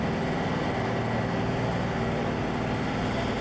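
Heavy railway locomotive engine running steadily as a train of coaches approaches slowly.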